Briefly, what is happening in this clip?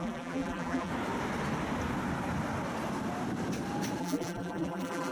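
Tram running on its rails, heard from inside the car.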